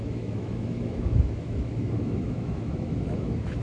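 Outdoor low rumble of wind on the microphone with a faint steady hum underneath, and one low thump about one and a half seconds in.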